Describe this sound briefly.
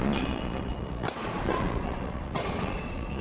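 Badminton rally in a sports hall.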